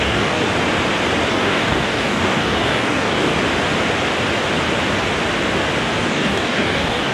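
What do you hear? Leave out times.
Wind blowing through trees, an even, steady hiss with no gusts or breaks.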